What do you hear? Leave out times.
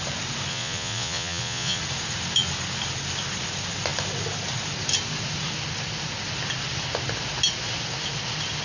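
Scattered light metallic clicks and clinks of a pliers-type tool against a Suzuki F6A cylinder head as the old valve stem seals are pulled off the valve guides, about nine irregular clicks over a steady low hum.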